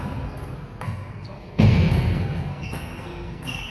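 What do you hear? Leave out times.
Table tennis ball clicking off rubber bats and the table during a rally in an echoing sports hall, with short high shoe squeaks on the wooden floor.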